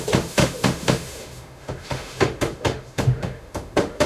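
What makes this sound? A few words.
kitchen knocking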